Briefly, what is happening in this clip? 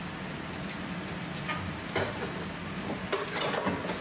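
Kitchen work over a steady rushing noise.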